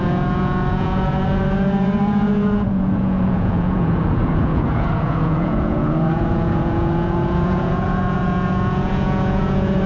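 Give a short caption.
Race car engine heard from inside the car at racing speed.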